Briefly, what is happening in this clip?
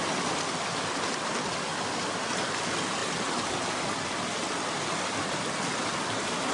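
Water pouring over a low rock ledge of a river waterfall and churning into whitewater, a loud, steady rush close to the microphone.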